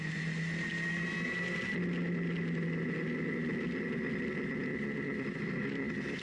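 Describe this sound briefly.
Motorcycle engine heard from on board while riding, its note rising and falling with the throttle through the bends, over wind rushing past the microphone and a steady high whine.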